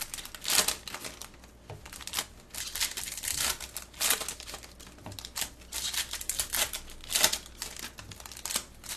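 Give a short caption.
Plastic wrapping of football trading-card boxes and packs being torn open and crinkled by hand, a long run of irregular rustling and ripping.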